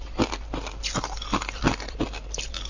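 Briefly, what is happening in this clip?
Ice being chewed, close-miked.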